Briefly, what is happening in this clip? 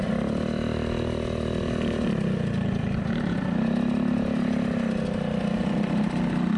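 Mini bike's small engine running under load, its pitch rising and falling again and again as the throttle is worked along a dirt trail.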